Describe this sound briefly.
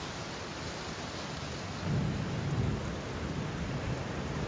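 Steady heavy rain with rolling thunder: low rumbles swell and fade several times.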